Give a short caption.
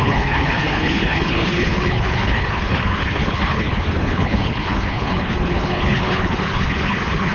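IAME KA100 single-cylinder 100cc two-stroke kart engine heard onboard at racing speed, its pitch rising and falling again and again as the kart accelerates down the straights and lifts for the corners.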